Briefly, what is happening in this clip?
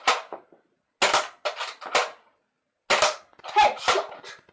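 Nerf N-Strike Elite Strongarm dart blaster fired shot after shot in normal (non-slam) mode.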